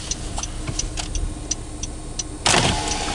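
Parked car's door and window mechanisms heard from inside the cabin: two quick clicks at the start and faint ticking about three times a second, then a loud clunk about two and a half seconds in followed by a steady motor hum typical of a power window.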